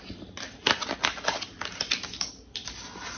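Tarot cards being handled: a faint, irregular run of small card clicks and taps for a couple of seconds, with a few more near the end.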